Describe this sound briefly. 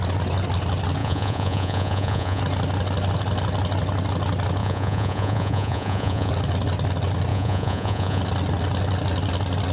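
A loud steady drone with a hiss for most of the stretch.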